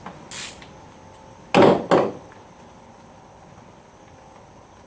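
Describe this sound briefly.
Scattered clicks and knocks of hand tools being picked up and used on a quad bike's gear-selector linkage.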